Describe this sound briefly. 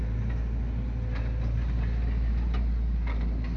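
Hydraulic excavator's diesel engine running steadily while its log grapple loads logs onto a truck bed.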